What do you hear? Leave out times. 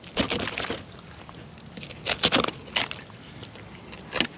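Fillet knife cutting and scraping through a red snapper on a cutting board.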